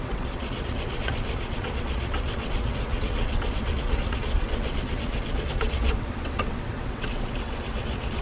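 Fine wire brush scrubbed back and forth on the steel trigger guard bow of a Mauser K98K, carding off rust that steaming has converted to a dark oxide. Quick scratchy strokes about five a second, with a pause of about a second just past the middle.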